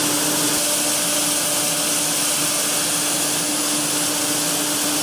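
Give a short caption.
Grain-handling machinery running with grain pouring through it: a steady mechanical whir over a hiss, with a steady hum.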